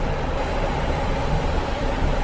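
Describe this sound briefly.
Steady rushing roar on a Boeing 777-300ER flight deck, with faint steady tones above it. The GE90-115B engine is turning at maximum motoring on its air starter, about 32% N2, with no fuel yet introduced.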